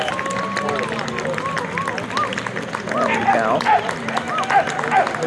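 Voices talking in the background, with no words clear enough to make out, over a low steady hum.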